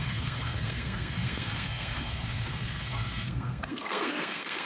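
Garden hose spray nozzle hissing steadily as its jet of water sprays out, over a low rumble. The hiss stops suddenly a little past three seconds in.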